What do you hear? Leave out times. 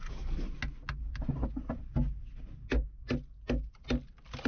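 Steel hand tool knocking against a limestone and breccia wall to open natural cracks around a crystal pocket.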